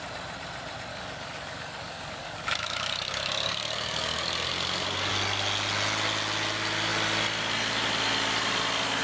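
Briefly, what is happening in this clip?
Farm tractor's diesel engine running as the loaded tractor drives along a dirt track.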